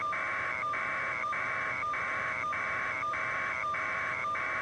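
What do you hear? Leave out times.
Helicopter cabin noise: a steady, evenly pulsing buzz with a constant whine underneath.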